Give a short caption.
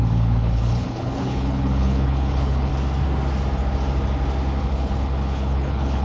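A large engine running steadily with a low hum.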